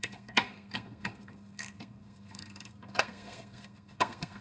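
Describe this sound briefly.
Irregular light clicks and clinks of a small wrench loosening the float bowl nut on a lawn mower carburetor, and of the metal bowl and tool touching an aluminium foil drip tray, over a faint steady hum.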